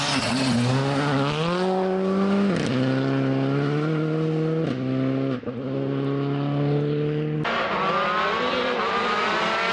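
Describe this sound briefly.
Rally cars, including a Skoda Fabia R5, passing at speed with their engines revving hard. The pitch climbs, drops at each gear change and lift-off, and climbs again.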